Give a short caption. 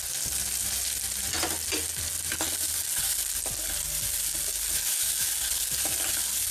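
Sliced onions sizzling as they fry in hot oil in a pot.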